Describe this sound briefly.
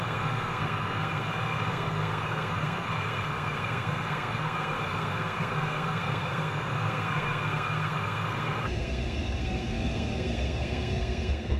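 Steady in-flight cockpit noise of an A-10 Thunderbolt II, its two TF34 turbofan engines and airflow heard from inside the canopy.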